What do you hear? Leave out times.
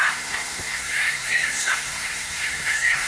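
Breathy, hushed speech from a woman over a steady background hiss.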